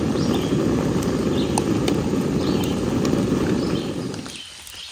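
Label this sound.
camp stove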